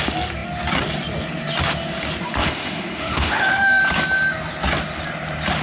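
A hoe chopping into weedy soil, about eight dull strikes evenly paced under a second apart, as spring grass is scraped off a field.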